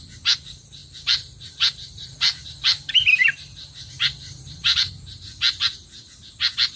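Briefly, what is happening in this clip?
Bông lau bulbuls calling.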